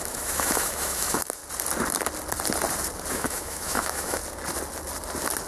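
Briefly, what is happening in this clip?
Footsteps through dry grass and forest-floor leaf litter: an uneven run of crunching, crackling steps.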